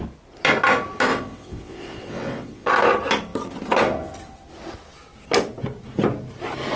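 Metal tools and pieces of wood being moved about and set down on a workbench: an irregular run of knocks and clinks, a few of them ringing briefly like metal.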